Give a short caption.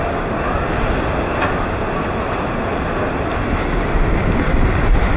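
Strong gusty wind with rain, buffeting the microphone.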